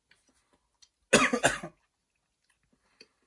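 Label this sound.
cough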